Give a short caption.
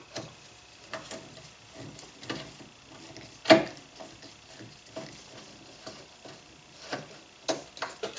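Screwdriver working the screws of a door lock actuator inside a car door: scattered small clicks, taps and scrapes.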